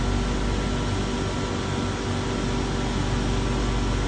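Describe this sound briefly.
Steady hum and hiss of a stationary SMRT C751B train's air-conditioning and auxiliary equipment, heard inside the carriage with the doors open, with a low rumble and several faint steady tones.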